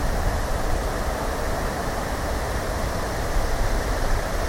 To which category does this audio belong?
Soundscapes > Nature